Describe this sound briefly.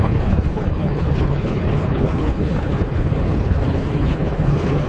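Walt Disney World monorail running, heard from inside the car: a steady low rumble and hum, with faint voices over it.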